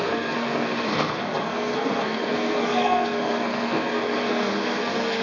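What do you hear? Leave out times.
Caterpillar crawler excavator's diesel engine running under load with its hydraulics working.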